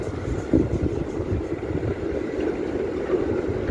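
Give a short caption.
Double-deck car-carrier freight wagons rolling past on the track: a steady rumble of wheels on rail.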